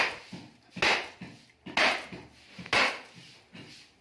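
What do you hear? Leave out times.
Repeated sharp blows of a hand tool on the transformer coil of an old welding machine as it is broken apart for its copper windings.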